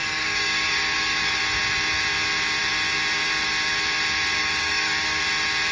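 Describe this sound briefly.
Engine alarm buzzers at the helm of twin Cummins 330B marine diesels sounding a steady, harsh buzz with the ignition keys on, during the intake-heater preheat before cranking.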